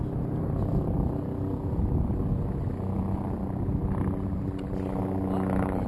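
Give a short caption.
A steady, low motor drone.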